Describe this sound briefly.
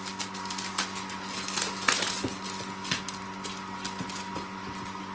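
A steady mechanical hum, like a running appliance.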